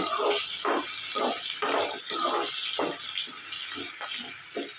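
Sliced onions and curry leaves sizzling in hot oil in a nonstick frying pan while a slotted spatula stirs them, scraping across the pan in repeated strokes, with a couple of sharper clacks about one and two seconds in. The onions are being lightly sautéed in the oil left from the mustard and fenugreek tempering.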